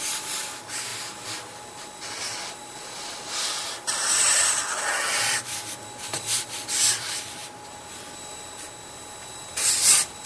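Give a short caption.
Felt-tip marker drawn across paper: short scratchy strokes and squeaks as ink lines are laid down.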